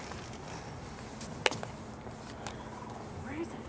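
Footsteps on playground gravel, with a sharp click about halfway through and a short vocal sound near the end.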